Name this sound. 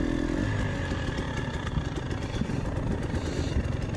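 dirt bike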